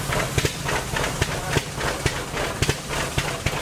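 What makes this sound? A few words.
engine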